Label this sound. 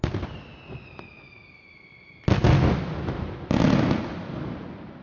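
fireworks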